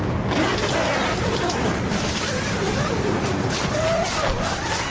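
Nylon tent fabric rustling and crinkling as the walls and door panel are handled.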